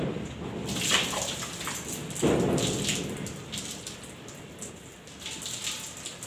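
Water poured from a plastic mug over a head of long hair and splashing and streaming onto a concrete floor, in several uneven splashes, the strongest about half a second in and again around two and a half seconds in.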